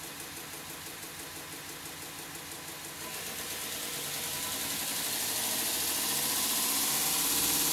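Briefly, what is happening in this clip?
Grizzly 2x42 belt grinder with a 120-grit belt running.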